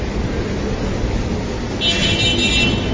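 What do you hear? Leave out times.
Street traffic noise: a steady low rumble of passing vehicles.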